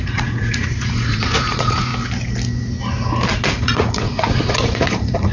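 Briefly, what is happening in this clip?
Pit bull puppy chewing raw food, including a raw chicken foot, with scattered sharp clicks and knocks.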